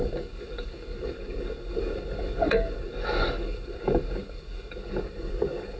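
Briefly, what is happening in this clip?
Water rushing and splashing along the hull of a Sunfish sailboat under way, over a steady low rumble. A handful of sharp knocks or slaps stand out.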